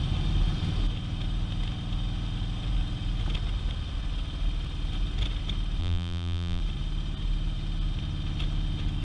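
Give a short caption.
Harley-Davidson touring motorcycle's V-twin engine running on the road, heard from the rider's seat with wind noise.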